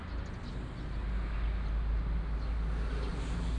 大武漁港環港路, Dawu Township - Beside the fishing port
Beside the fishing port, birds sound, Traffic sound
Binaural recordings, Sony PCM D100+ Soundman OKM II